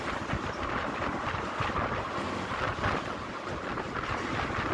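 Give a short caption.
Rumble of a moving Indian Railways passenger train with wind buffeting the microphone at an open window or door.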